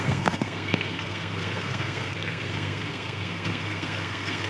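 Pot of prawns and potatoes simmering steadily in liquid on a gas flame, with a few light knocks in the first second as chopped coriander and dill are tipped in from a plate.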